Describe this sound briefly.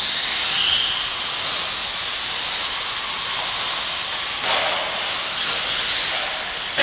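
Electric radio-controlled off-road buggies running on a dirt track: a steady hiss of motors and tyres with a high motor whine that rises and falls as they accelerate and brake.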